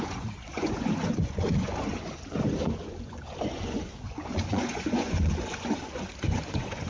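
Shallow, muddy creek water sloshing and splashing, with irregular low thumps.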